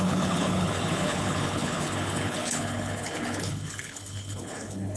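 Electric kettle: a fading hiss from its just-boiled water as it is lifted, a small click near the middle, then a thin stream of water pouring from it onto raw potato chips in a steel bowl, starting about four seconds in.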